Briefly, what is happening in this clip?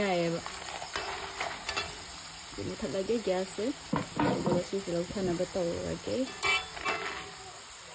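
Banana slices deep-frying in hot oil in an aluminium wok, sizzling steadily, while a metal spoon stirs them, scraping and clinking sharply against the pan now and then.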